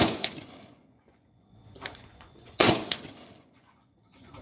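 Two single rifle shots from an AK-pattern rifle, about two and a half seconds apart, each with a short echo trailing off.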